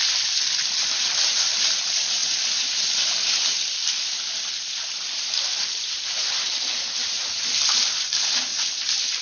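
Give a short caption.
Water jetting from a hose onto the bed of a farm trailer: a steady splashing hiss that swells and eases as the spray moves about.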